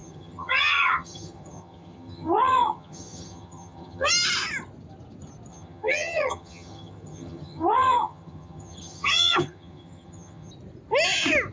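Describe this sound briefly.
Kitten meowing over and over.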